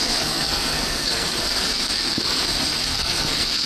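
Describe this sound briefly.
Open-water ambience: a steady wash of sea water and wind, with a constant high-pitched hiss and a couple of faint knocks.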